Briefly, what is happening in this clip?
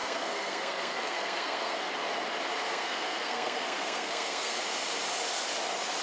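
E7 series Shinkansen train pulling out of the station, a steady rush of wheel and running noise as its cars slide past, with a faint high whine.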